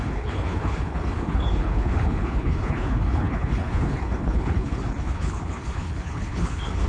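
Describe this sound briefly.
R46 subway car pulling away from a station, its motors whining upward in pitch as it gathers speed.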